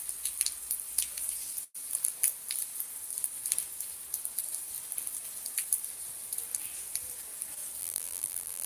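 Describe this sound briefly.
Rain falling, with many drops pattering and ticking close to the microphone over a steady hiss.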